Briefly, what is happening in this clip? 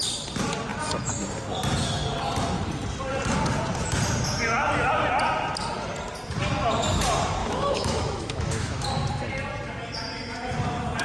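Indoor basketball game in a large, echoing sports hall: the ball bouncing on the court floor amid players' voices calling out.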